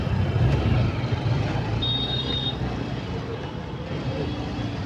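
Steady motorbike engine and road noise in dense night-time city traffic. About two seconds in, a short high-pitched horn beep sounds.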